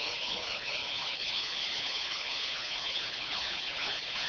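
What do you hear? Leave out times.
Corded angle grinder with a thin cut-off wheel cutting through a steel rod, the motor whine and the rasp of the wheel on the metal running steadily.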